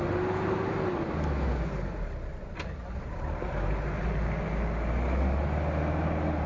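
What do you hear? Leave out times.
Toyota Land Cruiser 70-series engine revving up and falling back several times as the off-roader crawls and climbs out of a muddy rut, with a heavy low rumble between the revs.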